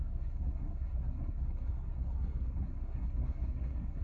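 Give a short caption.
A Volvo FM 11.370 truck's 11-litre inline-six diesel idling, heard from inside the cab.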